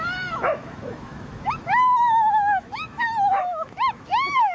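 A dog whining and yelping in about five high-pitched calls. The longest is a drawn-out whine about two seconds in that falls slowly in pitch; the others are short and rise then fall.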